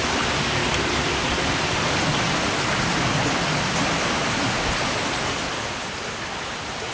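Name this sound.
motorcycle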